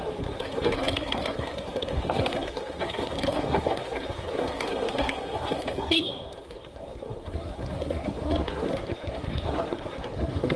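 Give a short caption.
Motorcycle engine running steadily while riding, with frequent small knocks and rattles.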